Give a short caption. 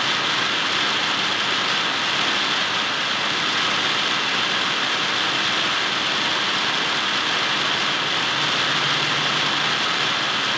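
Steady, even hiss of gym background noise, with no distinct ball bounces, shoe squeaks or voices standing out.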